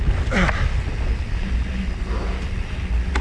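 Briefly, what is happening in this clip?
Steady wind rumble on the microphone of a camera moving along a forest trail. Over it come irregular crackles and snaps as dry leaves and twigs on the path are run over.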